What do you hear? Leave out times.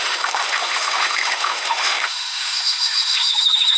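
Water running and trickling in a steady rush that changes character abruptly a few times.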